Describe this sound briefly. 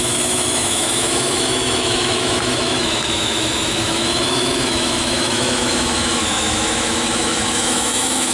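Parrot AR.Drone 2.0 quadcopter in flight: its four electric motors and propellers whine steadily, the pitch rising and falling as the motor speeds change.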